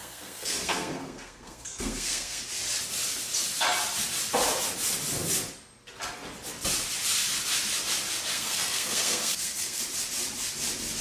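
Cider-mill machinery running, with a loud rhythmic scraping and rattling that breaks off briefly about halfway through.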